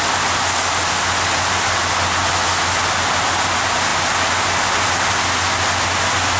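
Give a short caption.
Steady engine drone and rushing water and air noise of a river boat under way, unbroken throughout.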